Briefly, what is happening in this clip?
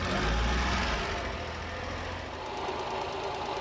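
Honda Acty truck's small three-cylinder engine idling steadily.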